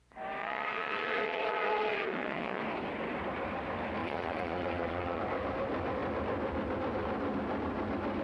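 Steam locomotive whistle blowing one long steady note for about two seconds, then the steady, noisy rush of the locomotive running.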